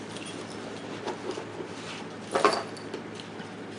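Handling noise as a small knife is fetched and picked up: faint light clicks and rustles, with one brief, louder clatter about two and a half seconds in.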